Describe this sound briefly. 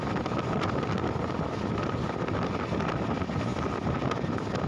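Steady running noise of a train at speed, heard from on board: wheels rumbling on the rails, wind buffeting the microphone, and a constant scatter of clicks and rattles with a faint steady whine.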